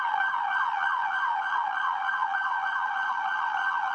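Emergency vehicle siren in its fast yelp mode, loud and close: a rapid string of falling pitch sweeps, about four a second, with no break.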